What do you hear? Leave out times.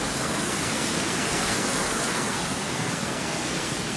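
Wind blowing as a steady rushing noise.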